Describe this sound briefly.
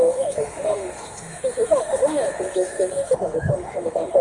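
Many short, wavering, voice-like animal calls overlapping in a steady chorus, with faint short high chirps above them.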